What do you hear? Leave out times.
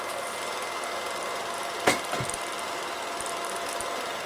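Movie projector running.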